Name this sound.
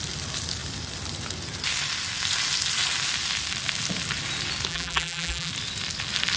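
frying meat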